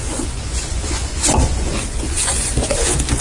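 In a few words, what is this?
stress ball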